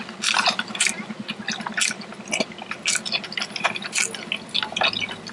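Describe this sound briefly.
Close-miked mouth sounds of eating a Taco Bell breakfast Crunchwrap.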